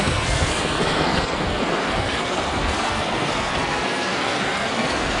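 Steady rush of water: a waterfall spattering onto rocks, then a shallow mountain stream running fast over stones. The level drops slightly about a second in.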